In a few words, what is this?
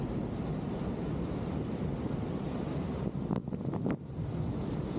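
wind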